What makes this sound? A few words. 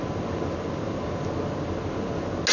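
torque wrench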